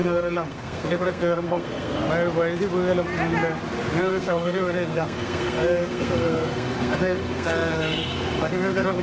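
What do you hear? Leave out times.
A man speaking to the camera over steady road-traffic noise.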